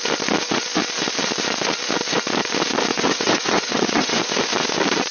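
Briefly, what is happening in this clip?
Cordless angle grinder grinding the steel iron of a hand plane clamped in a bench vise, the disc's high whine over the grind of metal.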